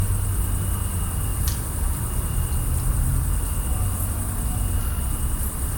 city park, Maribor - saturday night city hum and crickets